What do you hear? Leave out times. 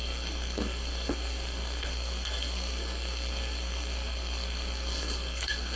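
Steady electrical mains hum in a small room, with a few faint clicks and knocks.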